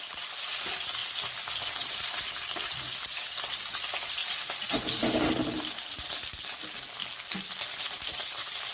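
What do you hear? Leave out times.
Pieces of pointed gourd sizzling in hot oil in a wok.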